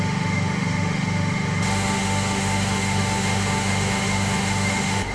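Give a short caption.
Bitzer 6FE-50Y-40P semi-hermetic reciprocating refrigeration compressors running steadily, a loud machine hum with a fast low pulsing and a few steady tones.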